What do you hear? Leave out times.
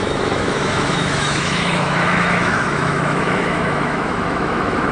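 Military helicopter flying overhead.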